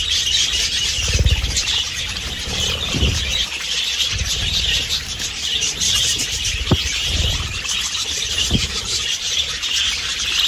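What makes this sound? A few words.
budgerigar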